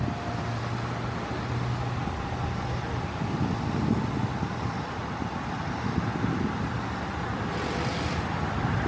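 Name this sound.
truck engine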